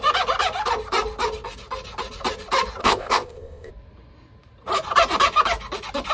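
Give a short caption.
A deer antler pen blank being sanded or scraped on a pen-turning lathe: a fast, scratchy rasping rub in four long passes with short pauses between them.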